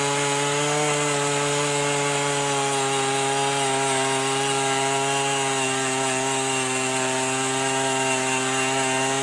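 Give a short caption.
Earthquake E43 one-man post-hole auger's 43cc two-stroke engine running steadily under load as its bit bores into the ground.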